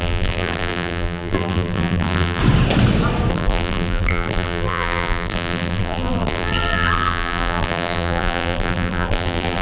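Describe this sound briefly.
Badminton rackets striking shuttlecocks again and again across several courts in a gym hall, with footfalls on the wooden floor and a few louder knocks, over the chatter of players' voices.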